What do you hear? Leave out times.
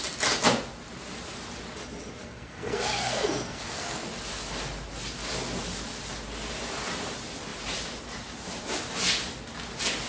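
Rustling and swishing of a down sleeping bag's Pertex Quantum Pro nylon shell and a puffy down jacket as a person opens the bag and climbs out.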